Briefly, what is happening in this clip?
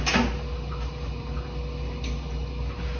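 Scattered kitchen handling noises: a few knocks and clicks of things being picked up and set down.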